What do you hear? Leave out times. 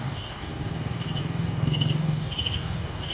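Rhythmic chirping.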